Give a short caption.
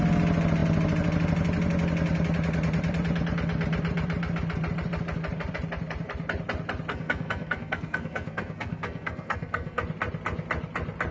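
Kubota RT120 Plus single-cylinder diesel engine running.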